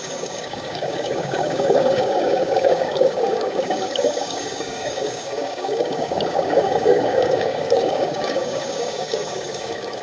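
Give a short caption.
Underwater sound of a scuba diver breathing through a regulator.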